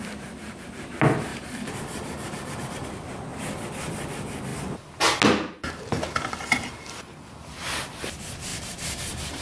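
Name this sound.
cloth rubbing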